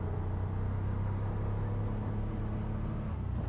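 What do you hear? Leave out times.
Engine of the vehicle being ridden in running steadily, with a low note that shifts a little in pitch, over road and traffic noise.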